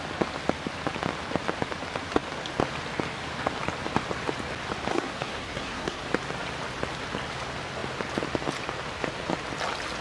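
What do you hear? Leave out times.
Rain falling steadily on shallow muddy water, with many small drop impacts.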